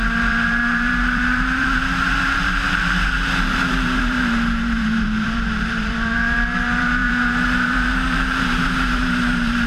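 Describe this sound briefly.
Honda CBR600RR inline-four engine running under way, its pitch rising and falling gently with the throttle, over a steady rush of wind.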